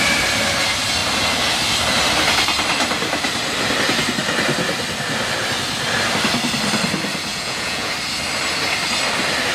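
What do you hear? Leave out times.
Long container freight train passing a level crossing at speed, its wagons clattering rhythmically over the rails.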